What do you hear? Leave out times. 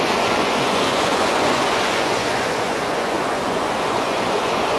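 Small sea waves breaking and washing up a sandy beach.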